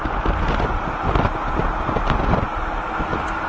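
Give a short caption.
Steady road and engine noise inside a moving car, picked up by a phone's microphone.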